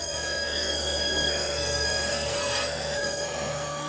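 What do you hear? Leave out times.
Power saws cutting 1/2-inch Baltic birch plywood.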